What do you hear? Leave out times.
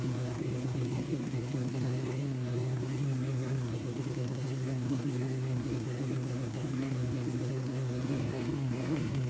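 Yamaha Jupiter Z single-cylinder four-stroke engine, bored up to 200cc, running loud through an open racing exhaust.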